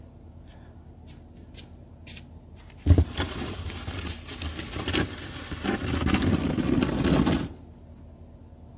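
Snow shovel blade scraping along a paved driveway as it pushes snow. It starts with a knock about a third of the way in, runs for about four and a half seconds, then stops; faint ticks come before it.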